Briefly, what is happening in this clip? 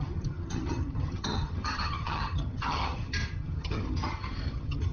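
Tableware clinking at a meal table: spoons and stainless-steel bowls knocking against dishes in short, irregular clinks.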